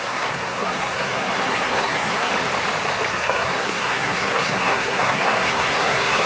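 Heavy rain falling steadily on a wet paved courtyard.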